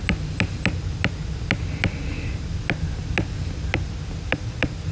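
Stylus tip tapping and clicking against a tablet's glass screen while handwriting: a dozen or so sharp ticks at uneven intervals, roughly two to three a second.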